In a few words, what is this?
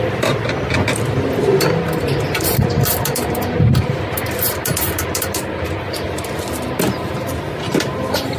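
hand tools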